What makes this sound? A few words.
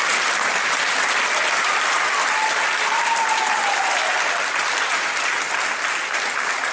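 audience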